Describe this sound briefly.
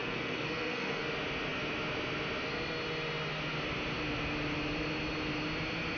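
SYMA X5HC-1 quadcopter's small brushed motors and propellers running, heard from its own onboard camera: a loud, steady whine whose pitch wavers slightly as the drone holds and shifts its position.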